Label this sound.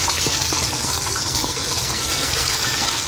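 stream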